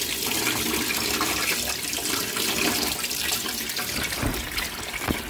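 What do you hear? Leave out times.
Running water splashing onto whole dressed quail on a steel plate as they are rinsed and rubbed by hand.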